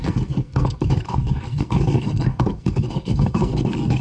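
Pestle grinding and crushing salsa in a molcajete: irregular scraping strokes with frequent short knocks.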